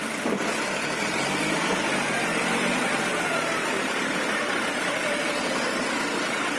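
John Deere 5045D tractor's diesel engine running hard under heavy load, pulling a trolley fully loaded with mud through soft ground so that its front wheels lift. The engine note wavers slightly.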